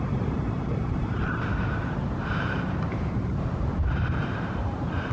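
Steady low rumble of wind on the microphone during a walk, with short, soft breath-like hisses recurring about once a second from about one and a half seconds in.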